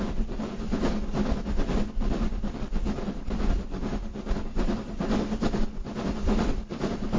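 Steam locomotive S15 No. 506, a 4-6-0, working hard up a steep gradient, its exhaust pulsing unevenly over a constant low rumble. Heavy wind buffeting on the phone's microphone runs through it.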